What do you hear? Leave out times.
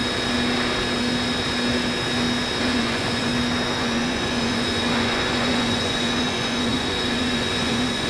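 Electric motor and propeller of an FPV model plane running steadily in flight, recorded aboard: a constant high whine over a low hum that pulses evenly, with air rushing past.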